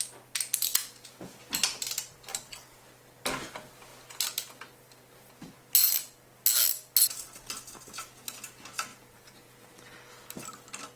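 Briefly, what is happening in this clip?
Scattered metal clicks and clinks of a socket set being handled and fitted onto a bolt.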